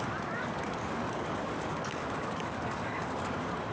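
Hoofbeats of a pair of carriage horses trotting on a sandy arena surface, heard over a steady outdoor background.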